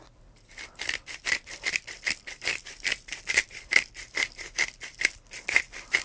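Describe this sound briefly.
Black pepper being ground from a handheld grinder bottle: a quick, even run of gritty clicks as the top is twisted.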